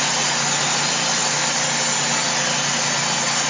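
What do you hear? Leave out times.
Wood-Mizer LT40 portable band sawmill running, its engine driving the band blade through a Douglas fir piling: a steady, loud hiss of the cut over the engine.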